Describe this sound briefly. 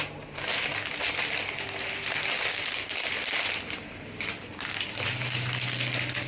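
Bouquet wrapping paper crinkling and rustling as hands fold and gather it around a bunch of wax roses, with many small crackles of the paper and mesh net, easing off briefly a couple of times.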